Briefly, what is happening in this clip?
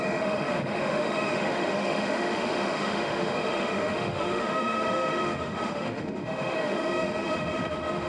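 Jet airliner parked at the gate, running.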